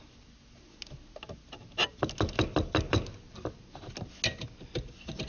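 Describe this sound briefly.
Sharp clicks and light knocks as a hand handles the brass water-supply fitting on a dishwasher's inlet valve and the sheet-metal frame around it.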